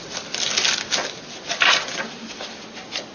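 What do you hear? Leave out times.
Paper pages of a chunky handmade journal being turned and handled by hand: several short dry rustles and brushes of paper.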